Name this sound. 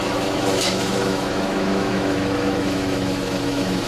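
lawn mower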